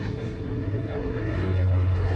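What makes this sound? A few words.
hair clipper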